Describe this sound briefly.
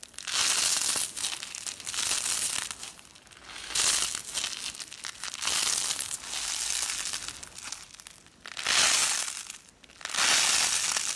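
Hands squeezing and pressing crunchy, bead-filled slime, making dense crackling and popping in swells.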